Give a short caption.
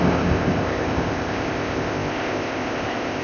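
Freight train rolling slowly past.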